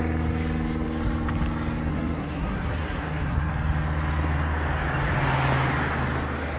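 A motor vehicle's engine running steadily with a low hum, and the noise of a car passing that swells to a peak about five and a half seconds in, then fades.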